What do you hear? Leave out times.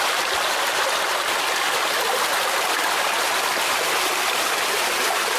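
Water of a small rocky forest stream rushing steadily over stones.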